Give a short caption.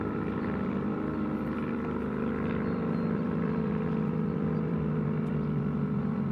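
Soundmaster 115 outdoor warning siren sounding its steady alert signal.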